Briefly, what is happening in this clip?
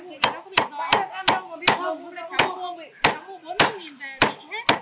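Meat cleaver chopping roast pork on a round wooden chopping block.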